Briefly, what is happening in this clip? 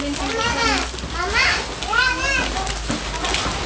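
Young children's high-pitched voices chattering and calling in the background, with the rustle of plastic gift wrapping being handled.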